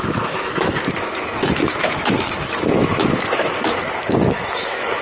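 Icicles of frozen mud and ice being knocked off a truck's wheel hub and mudguard, breaking away in a run of irregular sharp cracks and snaps.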